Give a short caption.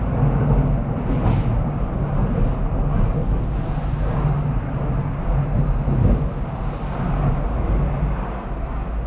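Polybahn cable funicular car climbing on its rails, heard as a steady low rumble of wheels and running gear.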